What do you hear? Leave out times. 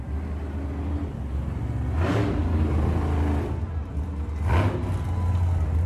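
Monster truck engine running with a steady low rumble, blipped into several short, sharp revs as the truck drives through the mud.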